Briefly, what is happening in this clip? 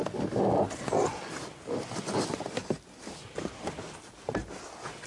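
Plastic passenger footwell hush panel being worked loose and pulled out from under the dash: irregular rubbing and scraping of plastic.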